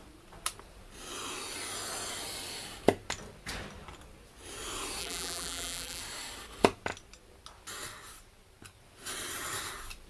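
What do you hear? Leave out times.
Utility knife blade drawn along a ruler, slicing through a sheet of card in several long scraping strokes, with a few sharp clicks between the strokes.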